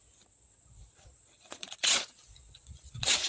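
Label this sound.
leaf tearing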